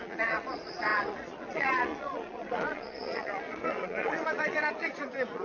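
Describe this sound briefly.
A group of men chatting, several voices overlapping at once.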